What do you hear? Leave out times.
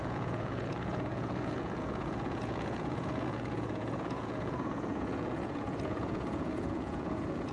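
Military helicopter hovering overhead, its rotor and engines running steadily and loudly while a person hangs from its winch cable.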